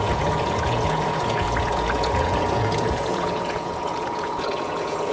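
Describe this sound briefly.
Descaling solution pouring and splashing out of an outboard's lower unit into the flush tank as the descaling pump circulates it through the engine's cooling system, under a steady hum.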